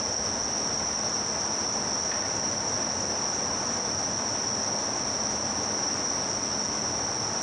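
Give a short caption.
Insects chirring in one steady, unbroken high trill over faint background hiss.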